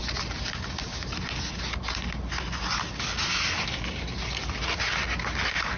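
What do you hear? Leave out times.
A sheet of paper being folded, tucked and pressed flat by hand: soft rustling and sliding with scattered sharp crackles as the folds are creased.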